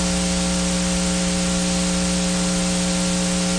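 Steady electrical hum with a faint hiss.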